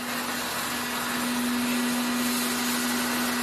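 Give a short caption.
Vacuum dispersing mixer's lift raising the mixer head and lid out of the tank: a steady machine hum at one pitch with a hiss of noise over it.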